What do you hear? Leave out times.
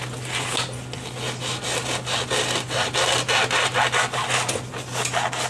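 A bread knife sawing back and forth through the crisp crust of a freshly baked loaf, making a quick run of crunchy scraping strokes.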